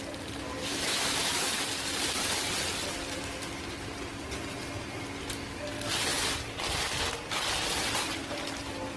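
Clear plastic wrapping on big rubber dinosaur toys crinkling and rustling as the bagged toys are grabbed and moved. It comes in bursts, once about half a second in and several times between about five and a half and seven and a half seconds in.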